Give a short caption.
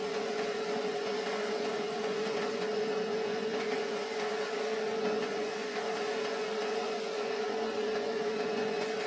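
Abrasive blast gun in a sandblasting cabinet hissing steadily as it blasts a small metal mixer part.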